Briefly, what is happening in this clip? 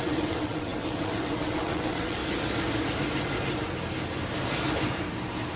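A 1972 Buick Skylark's engine running steadily at low speed as the car creeps toward the garage.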